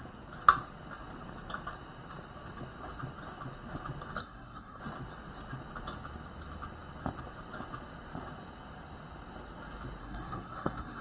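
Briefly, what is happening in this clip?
Coleman 220C gas lantern's hand pump being worked in repeated strokes to pressurize the fuel tank, the plunger and check valve clicking, with a few sharper clicks.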